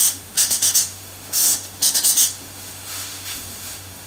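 Felt-tip marker strokes scratching on flip-chart paper as two arrows are drawn: a quick cluster of strokes in the first second, then a second cluster about a second and a half later.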